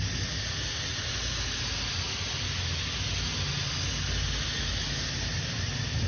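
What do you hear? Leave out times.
Handheld spray gun hissing steadily as it mists oil-based polyurethane topcoat onto a wood surface.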